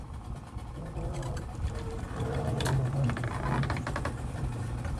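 Small boat's outboard motor running slowly, a steady low hum, with a few short clicks and knocks about halfway through.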